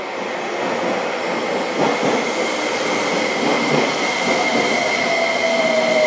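Electrical and mechanical equipment of a JR Kyushu 305 series electric train, heard from inside the car while it stands at a station. A steady hum grows louder, with a few knocks. A high steady whine builds a few seconds in, and a lower tone that sinks slightly joins it near the end.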